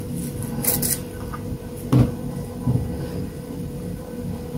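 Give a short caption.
A green bell pepper being cut with a small knife and its core and seeds pulled out by hand on a wooden chopping board: scattered crisp snaps, tearing and knife clicks.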